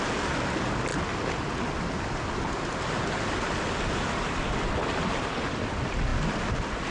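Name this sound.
ocean waves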